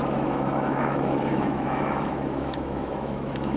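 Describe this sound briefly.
Leonardo AW119 Koala single-engine helicopter flying past overhead: a steady drone of rotor and turbine with a low, even hum.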